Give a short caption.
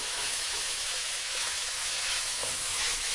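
Rice and chicken sizzling in a hot wok while a wooden spatula stirs and tosses them, scraping the pan with a few knocks.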